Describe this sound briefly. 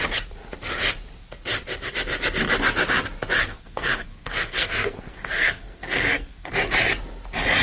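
Sandpaper on a sanding bar rubbed quickly back and forth along the edge of a wooden rocket e-bay sled plate, rounding off its tabs.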